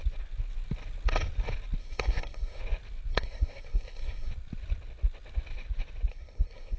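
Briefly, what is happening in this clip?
Mountain bike riding over a bumpy dirt singletrack: a steady low rumble of wind and ground shocks on the camera's microphone, with sharp clicks and rattles from the bike over bumps.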